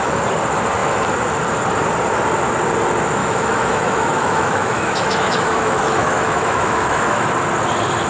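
Insects buzzing in one steady high note over the low, even rumble of an approaching freight train led by GE diesel-electric locomotives.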